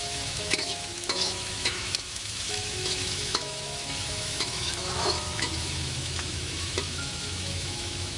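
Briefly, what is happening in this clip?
Diced vegetables sizzling as they stir-fry in a hot oiled wok, with a steady hiss. A spatula scrapes and clicks against the wok now and then.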